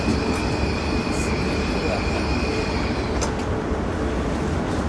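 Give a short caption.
Running noise heard from inside a Hayabusa Shinkansen train moving slowly through a station: a steady low rumble.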